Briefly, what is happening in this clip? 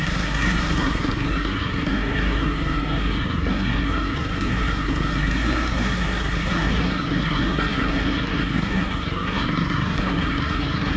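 Honda CRF300 Rally's single-cylinder engine running steadily under way, its pitch rising and dipping slightly with the throttle.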